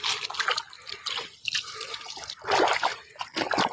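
Water trickling and dripping, with irregular small splashes and sloshing in shallow muddy water where a wet fishing net lies. It grows louder about three seconds in and again near the end.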